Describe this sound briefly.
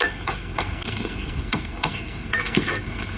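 A cleaver chopping through corn cobs on a chopping board.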